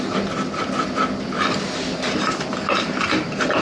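Light metallic clicks and taps of hands working the power cord's flexible metal conduit and fitting loose from a circulator pump motor's wiring box, a few sharper ticks about three seconds in and near the end, over a steady low background hum.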